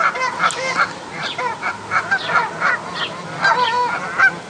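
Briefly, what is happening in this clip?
A large flock of Canada geese honking, many birds calling over one another without a break.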